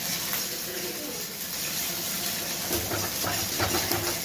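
Ketchup-and-white-vinegar sauce sizzling in a wok, with a ladle stirring and scraping it. The scrapes and clinks grow busier in the second half.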